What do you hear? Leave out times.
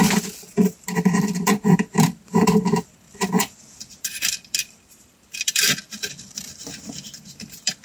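Close-up handling sounds of hands working thin hook-up wire onto the screw terminals of a horn driver: scratching, rustling and small clicks of wire and fingers against the driver's terminals and cap.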